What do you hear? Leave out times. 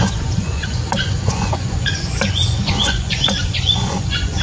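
Small birds chirping over and over, short falling notes.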